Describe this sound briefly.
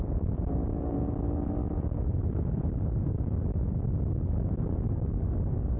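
Triumph Tiger 1200 motorcycle riding at road speed: steady wind rush and road noise, with the three-cylinder engine's note showing through faintly.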